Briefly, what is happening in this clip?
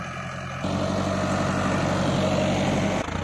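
Tractor engine running with a steady low hum.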